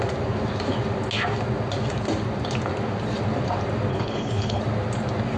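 Soft wet squishing of vegetables in coconut milk as they are stirred and added to in a pot, over a steady low hum, with a few light clicks, the sharpest about one and a half seconds in.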